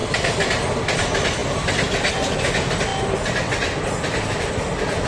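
Two express trains passing each other at speed: a steady rushing roar of wheels and air with rapid clattering of wheels over the rails as the other train's coaches go by on the next track, heard from the doorway of a moving coach.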